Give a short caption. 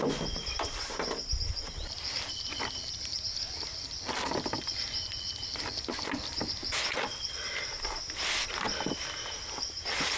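Insects keep up a steady, high-pitched pulsing buzz with short repeated chirps.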